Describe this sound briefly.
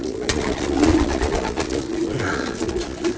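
A flock of racing pigeons cooing in an enclosed loft, many birds overlapping in a continuous low, rolling chorus.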